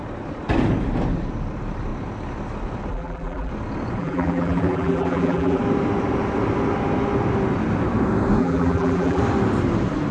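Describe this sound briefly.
Front-load garbage truck emptying a steel dumpster.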